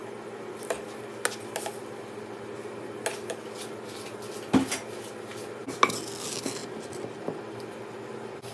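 Utensils working in a wooden mortar: scattered light scrapes and clicks, with a duller knock about four and a half seconds in, over a steady low hum.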